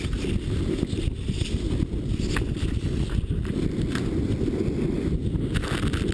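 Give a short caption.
Wind rumbling steadily on an action camera's microphone as a snowboard rides through deep powder, with the board hissing and scraping through the snow.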